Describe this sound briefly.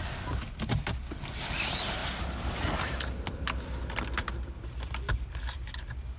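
Mercedes-Benz W124 250D's five-cylinder diesel idling after a cold start, a low steady hum heard from inside the cabin, with scattered light clicks over it.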